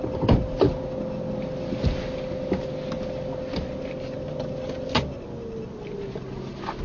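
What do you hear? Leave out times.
The 1997 Audi's engine running as the car rolls slowly.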